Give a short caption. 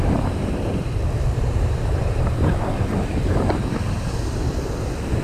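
Wind buffeting the microphone in a steady, rumbling rush, with surf breaking on the shore underneath.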